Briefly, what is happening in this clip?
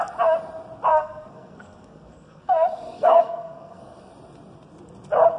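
A pack of rabbit-hunting dogs barking and baying in irregular bursts.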